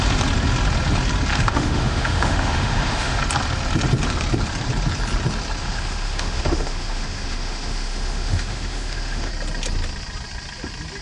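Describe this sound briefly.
Fiat Panda driving up close and pulling to a stop.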